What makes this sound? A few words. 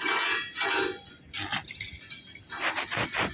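arc welder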